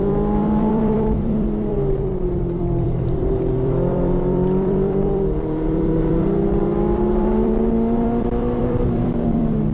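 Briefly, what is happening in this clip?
Modified Mazda MX-5 ND 2.0-litre four-cylinder engine, with a custom 4-into-1 exhaust manifold and Cobalt muffler, running hard on track.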